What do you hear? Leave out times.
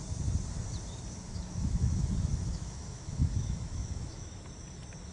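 Steady, high-pitched chorus of insects.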